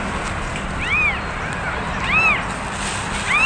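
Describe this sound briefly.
Newborn kitten mewing.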